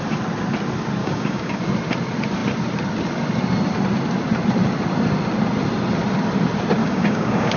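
Steady low rumble of a car driving slowly, heard from inside the cabin, with faint light ticking on top.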